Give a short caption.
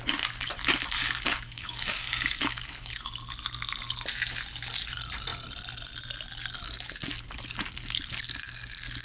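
Pop Rocks candy crackling and popping in a mouth held close to the microphone: a dense, irregular run of tiny snaps and fizz, over a low steady hum.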